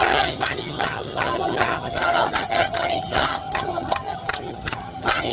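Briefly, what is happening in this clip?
A crowd of protesters chanting slogans together, many voices shouting in unison.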